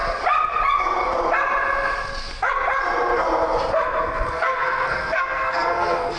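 Several small dogs barking and yipping, with fresh calls starting about once a second.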